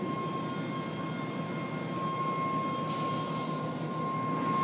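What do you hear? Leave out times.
Automatic tunnel car wash running, heard from inside the car: a steady machinery hum with several held tones, under the swish of water spray and cloth brushes washing over the car, with a few louder slaps.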